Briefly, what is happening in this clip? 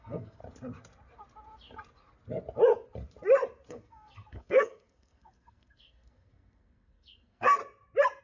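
A large dog barking in play at a hen.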